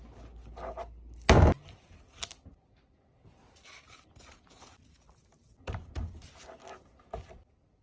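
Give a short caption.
Food-prep handling sounds.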